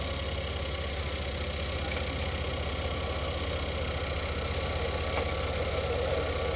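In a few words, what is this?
cooling fan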